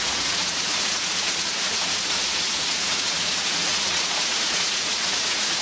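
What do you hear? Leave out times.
Heavy rain mixed with hail coming down in a steady, dense hiss on the ground and plants.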